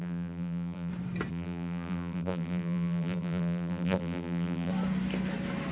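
Cleaver chopping green onions on a wooden cutting board: a few scattered sharp knocks of the blade against the wood, over a steady low hum.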